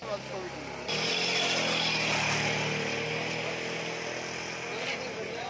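A motor vehicle passing along the road, its engine growing louder to a peak about one and a half seconds in and then slowly fading, with a crowd talking.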